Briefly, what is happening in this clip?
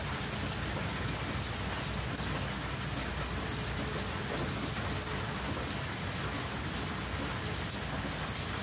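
Steady rain falling: an even hiss with many small, sharp drop ticks.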